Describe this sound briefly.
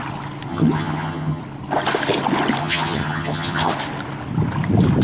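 Shallow seawater splashing and trickling as a Staffordshire Bull Terrier wades and scrambles at the rocky edge.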